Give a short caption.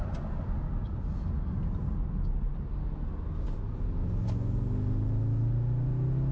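Audi S3's turbocharged four-cylinder engine and road noise heard inside the cabin while driving, the engine note rising and falling a few times as the car speeds up and slows down.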